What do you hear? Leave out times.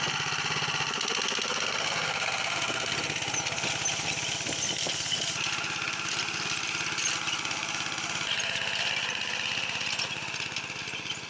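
Single-cylinder engine of a Motor Sich MB-9E walk-behind tractor running steadily while the machine pulls a harrow.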